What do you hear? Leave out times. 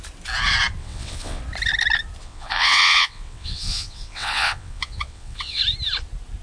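A rainbow lorikeet calling: a string of short, harsh screeches with warbling chatter and bursts of rapid clicking between them.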